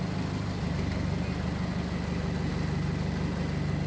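Diesel engine of a race-prepared pickup truck idling steadily at low revs.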